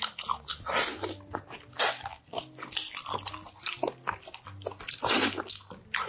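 Close-miked eating sounds of boiled beef oxtail: irregular wet bites and chewing as meat is gnawed off the bone, with a longer, louder slurping suck on the bone near the end.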